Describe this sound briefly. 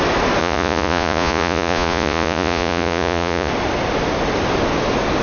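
Rough ocean surf breaking on the beach and against the wooden pier's pilings: a continuous wash of crashing waves.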